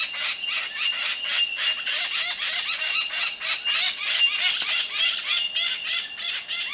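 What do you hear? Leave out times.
Dense outdoor chorus of bird calls and squawks with rapid clicking, over a steady high-pitched whine that runs without a break.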